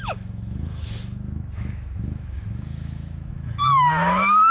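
A man blowing an elk bugle call through a bugle tube, imitating a bull elk: starting about four seconds in, a low growl rises into a loud high whistle that climbs and holds.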